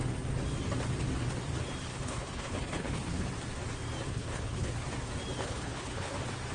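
Steady rain falling, an even hiss over a low rumble.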